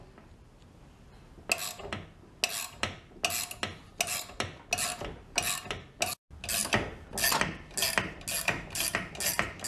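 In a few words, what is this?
ratchet wrench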